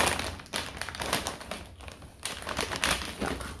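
Plastic snack packet crinkling in the hand as it is held up and set down on the table, in a run of irregular rustles.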